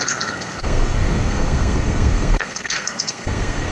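A few faint computer keyboard and mouse clicks as a link is entered into a chat, with two stretches of low muffled noise between them.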